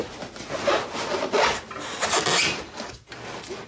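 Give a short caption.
3D printer base being worked out of its dense foam packing insert: irregular rubbing and scraping of foam against the metal frame and cardboard.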